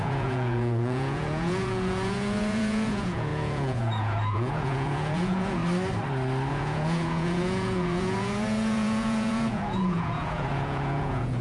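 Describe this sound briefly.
Drift car engine revving up and down in repeated swings, with tyres squealing as the car slides.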